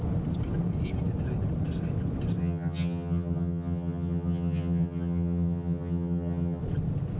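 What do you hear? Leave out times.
Steady, loud low rumble of wind and road noise inside a moving car's cabin, driving through a dust-laden outflow wind.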